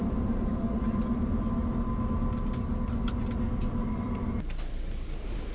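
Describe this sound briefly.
Steady engine drone of a coach bus heard from inside the passenger cabin.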